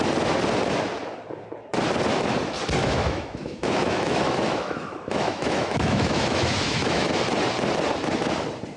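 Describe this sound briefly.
Fireworks display: aerial shells launched and bursting in quick succession, a loud, almost unbroken barrage of bangs with crackling between them.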